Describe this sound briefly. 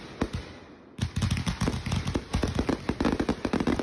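Firework finale: aerial shells bursting in a quick, irregular string of loud bangs with crackling between them.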